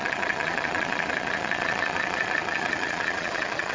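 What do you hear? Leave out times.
The five-cylinder diesel engine of a 1983 Mercedes-Benz 300TD idling steadily with a gentle purr.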